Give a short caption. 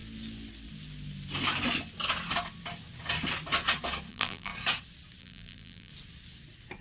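Shrimp frying and sizzling in a pan.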